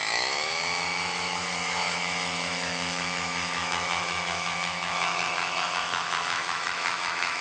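MZ250 single-cylinder two-stroke paramotor engine and propeller, throttled up from idle to full power within about a second, then running steadily at high revs.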